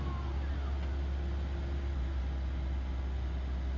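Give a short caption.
2012 Komatsu PC78US-8 excavator's diesel engine running steadily while the machine swings and works its boom and arm.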